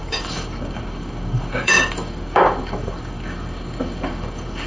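Metal spoons clinking against ceramic plates as fried rice is scooped up: two sharp clinks about two seconds in, a little over half a second apart, the first with a bright ring, among a few lighter taps.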